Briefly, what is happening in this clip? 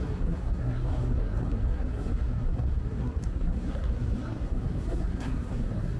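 City street ambience: a steady rumble of road traffic with the voices of passersby in the crowd.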